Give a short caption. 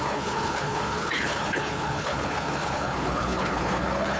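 New Holland T8 tractor's diesel engine running steadily as it pulls a ripper-bedder through the soil.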